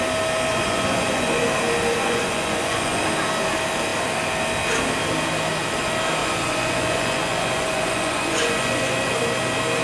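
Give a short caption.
Steady rushing noise with a high, unchanging whine from a parked jet airliner's turbine on the apron.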